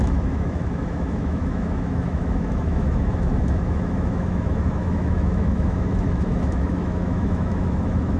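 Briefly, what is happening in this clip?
Engine and road noise of a small manual-gearbox 4x4 on the move, heard from inside the cabin.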